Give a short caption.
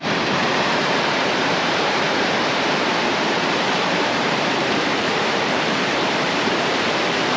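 Steady rush of water.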